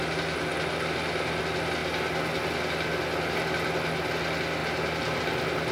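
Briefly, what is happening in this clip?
Milling machine running.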